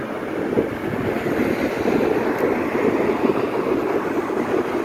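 Steady rushing noise of an e-bike being ridden along a paved street: wind against the microphone mixed with tyre and road noise.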